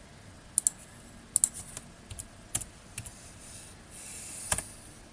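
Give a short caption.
Typing on a computer keyboard: irregular key clicks.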